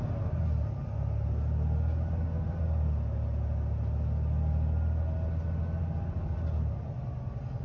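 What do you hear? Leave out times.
Volvo B9TL double-decker bus's diesel engine and driveline heard from inside the lower deck under hard acceleration.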